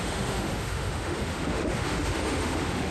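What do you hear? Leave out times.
Sea water washing and sloshing among shoreline boulders, a steady rushing hiss, with a low rumble underneath.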